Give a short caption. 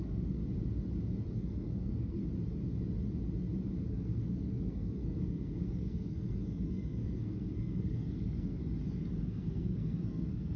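Steady low rumble inside the cabin of a Boeing 737-500 on approach, the engines and the airflow over the fuselage heard from a window seat beside the wing, with a faint steady whine above it.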